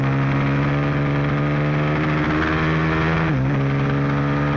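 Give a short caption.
Ducati 1098S L-twin motorcycle engine at speed on a race track, recorded onboard.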